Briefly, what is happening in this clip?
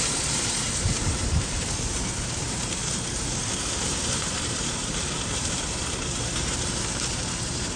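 Food sizzling steadily as it browns over high heat.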